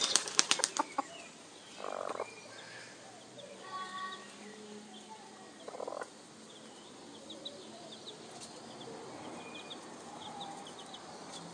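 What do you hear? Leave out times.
Chickens dust-bathing in dry soil and bark mulch: short bursts of scratchy rustling as they shuffle and shake their wings through the dirt.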